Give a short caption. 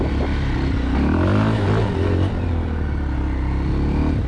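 Kawasaki KLX230 dirt bike's air-cooled single-cylinder four-stroke engine running under way, pitch rising and falling with the throttle.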